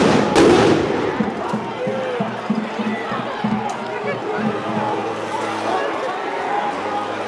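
Two sharp bangs about half a second apart, each with a trailing echo, then a steady crowd din with scattered distant voices.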